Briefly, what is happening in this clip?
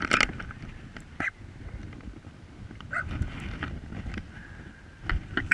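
Hooked salmon splashing and thrashing at the surface close to the bank, in irregular bursts, with knocks and rustling from the spinning rod and landing net being handled.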